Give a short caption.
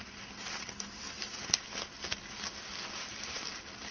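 Fingers rubbing and crinkling the petals of a flower fascinator: faint, irregular soft crinkles and small ticks throughout.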